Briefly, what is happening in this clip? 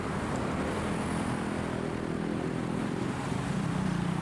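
Expressway traffic with a MAN TGX tractor unit hauling a container trailer passing close by: diesel engine and tyre noise.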